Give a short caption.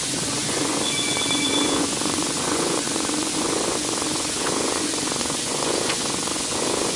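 Siberian cats purring faintly and continuously while the kittens nurse, the purr swelling and easing in steady waves with each breath.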